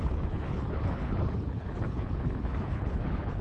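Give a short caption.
Strong wind buffeting the microphone: a steady, loud low rumble with constant flutter.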